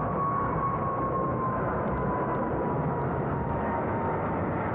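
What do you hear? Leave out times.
Aircraft passing overhead.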